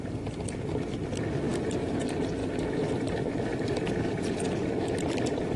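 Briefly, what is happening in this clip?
Model railway wagon wheels rolling along the track as the goods train runs: a steady rumble with many sharp, irregular clicks over rail joints and pointwork.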